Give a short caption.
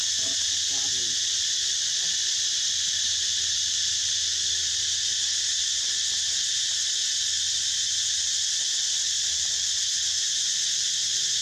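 A steady chorus of insects: a loud, continuous high buzz that holds without a break.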